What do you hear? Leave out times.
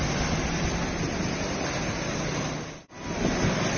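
Sea surf breaking and washing in around shoreline rocks.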